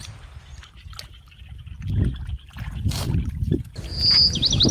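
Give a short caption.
Bare hands digging and scooping through wet rice-paddy mud and shallow water: scattered squelches, splashes and trickling.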